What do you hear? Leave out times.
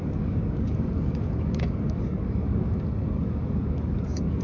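Steady cabin noise inside a Boeing 737-900ER in flight: the low rumble of its CFM56 engines and rushing airflow.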